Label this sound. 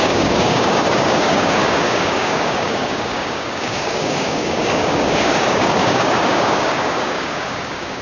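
rushing noise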